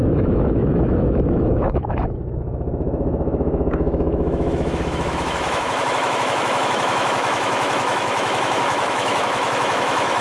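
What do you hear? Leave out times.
Small boat engine starting up and running steadily.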